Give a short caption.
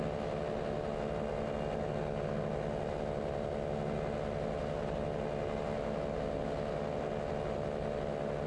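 Paramotor engine and propeller running steadily in flight.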